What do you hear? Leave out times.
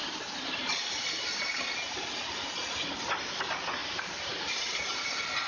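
Woodworking machinery, including planers for short wooden blanks, running steadily: a dense, even hiss with frequent knocks and clatter of wood pieces.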